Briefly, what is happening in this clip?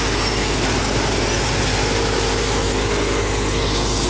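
Wheat threshing machine running steadily under load as sheaves of wheat are fed into it: a constant mechanical hum over a wide rushing noise.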